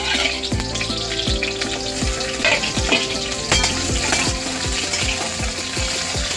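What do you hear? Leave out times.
Chopped food sizzling as it fries in oil in a metal kadai (wok), stirred with a perforated metal spoon that clicks and scrapes against the pan.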